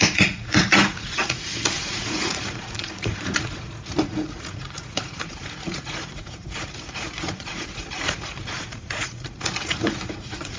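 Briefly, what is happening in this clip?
Plastic strapping band strips crinkling and rustling as they are bent, slid and woven by hand.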